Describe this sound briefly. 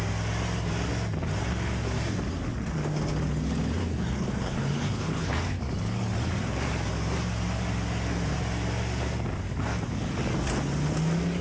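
V8 engine of a 4x4 pickup truck racing on a dirt autocross track, heard loud from inside the cab. It revs hard and its pitch rises and falls repeatedly as the throttle is worked through the corners, dipping sharply a few times.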